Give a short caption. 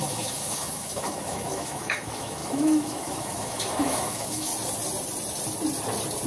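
Shower water spraying steadily onto a person and the tub.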